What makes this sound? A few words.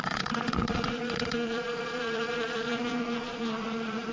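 flying insect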